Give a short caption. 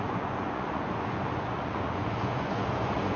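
Steady road-vehicle noise.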